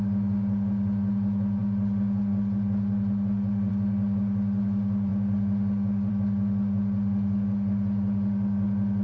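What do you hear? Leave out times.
Cincinnati milling machine running steadily with a constant hum, taking a slow auto-fed boring cut with a boring head and boring bar in a cast-iron lathe apron.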